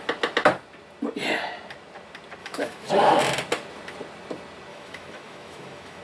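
Plastic clicks and knocks from a battery road barricade lamp being handled, its top clipped down onto the base and the lamp tilted while hunting for a loose battery contact. There is a quick run of clicks in the first second, scattered lighter clicks after, and a brief louder rush of noise about three seconds in.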